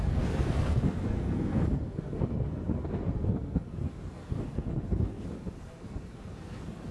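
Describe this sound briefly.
Wind buffeting the microphone on a moving boat, a steady low rumble with water noise under it.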